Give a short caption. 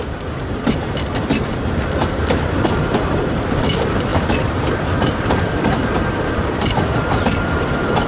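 Narrow-gauge Talyllyn Railway carriage running along the track, heard through an open window: a steady rumble with frequent clicks of the wheels over the rail joints.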